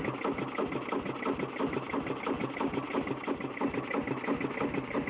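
Old single-cylinder stationary engine with twin flywheels running steadily, each firing stroke giving a regular, even beat.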